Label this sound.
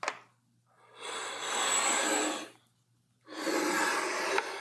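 stand scraping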